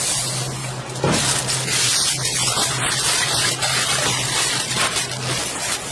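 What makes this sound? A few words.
aluminium foil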